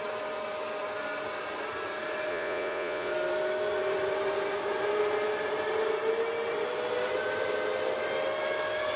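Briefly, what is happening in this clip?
Union BFT125 horizontal boring machine's table feed drive running, a steady mechanical whine with several gear tones as the table traverses under variable-speed feed.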